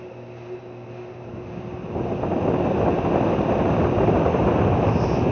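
Carrier WeatherShield air-conditioner condenser unit starting back up: over a steady hum, a loud rush of air from its fan rises about one and a half seconds in and holds.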